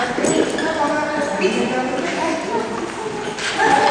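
Light clattering knocks as a large black puppy steps through a low PVC-pipe ladder on a rubber floor, over people talking indistinctly.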